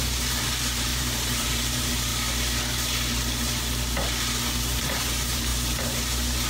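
Spiced food sizzling quietly in a frying pan while a spatula stirs it and breaks up chunks, with a few light taps against the pan about 4, 5 and 6 seconds in.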